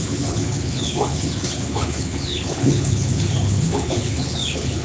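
Chickens clucking, with short high falling peeps about once a second and a lower drawn-out call about halfway through.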